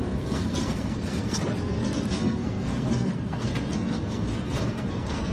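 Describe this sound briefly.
Freight train's loaded gondola cars rolling past under a steady low rumble, their wheels clicking over rail joints.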